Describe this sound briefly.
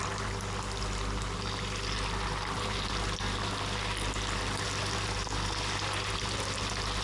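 Marinated chicken pieces deep-frying in hot oil in an iron kadai, sizzling and crackling.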